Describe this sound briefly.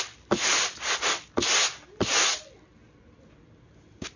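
Rice being winnowed on a round bamboo winnowing tray.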